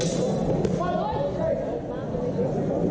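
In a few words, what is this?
swords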